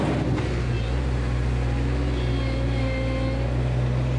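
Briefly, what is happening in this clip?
Avant 700-series compact loader's diesel engine running steadily under load while it pushes and lifts snow, its tone shifting abruptly a few times.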